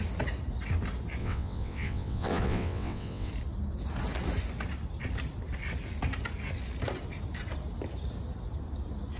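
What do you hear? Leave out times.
Trials bicycle's freewheel ratcheting with irregular clicks and knocks as the bike is ridden.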